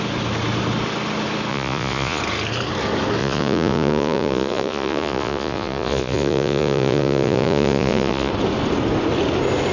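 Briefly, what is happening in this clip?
Rolls-Royce Hurricane's 27-litre Rolls-Royce V12 aircraft engine running as the car pulls away and accelerates.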